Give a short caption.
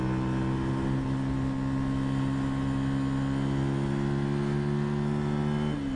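2022 Benelli TNT 125's air-cooled 125 cc single-cylinder engine through its stock exhaust while being ridden, heard from the rider's seat.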